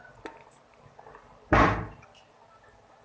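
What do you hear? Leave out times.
Chewing and crunching of a crisp wafer stick, a run of irregular sharp crunches.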